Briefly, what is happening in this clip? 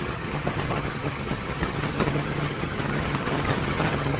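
Kawasaki Versys 650's parallel-twin engine running steadily at cruising speed, with wind rushing over the microphone.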